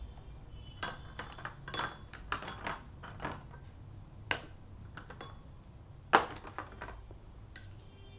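Irregular light clicks and taps of a paintbrush working against a palette and paint pots, with one sharper knock about six seconds in.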